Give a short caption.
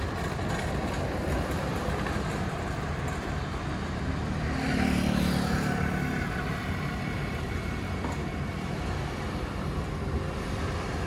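Mixed road traffic of scooters and cars passing through an intersection: a steady run of engines and tyres.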